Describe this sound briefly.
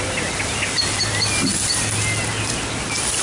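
Small birds calling, with many short high chirps repeated in quick trains and other calls joining in, over faint outdoor background noise. A few brief rushes of hiss break in now and then.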